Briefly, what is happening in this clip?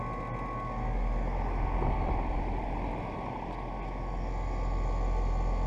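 Lennox S-Class 5-ton central air conditioner condensers running: steady fan whoosh and compressor hum with a faint high tone.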